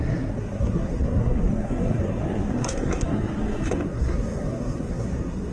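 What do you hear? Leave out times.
Wind buffeting the microphone, a steady low rumble over the wash of surf breaking on the rocks.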